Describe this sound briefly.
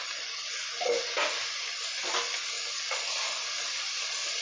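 Chopped vegetables and tomato sizzling as they are sautéed in a pan.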